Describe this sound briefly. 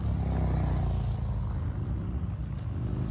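A procession of touring motorcycles, a trike among them, riding past one after another.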